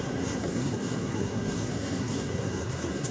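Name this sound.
crow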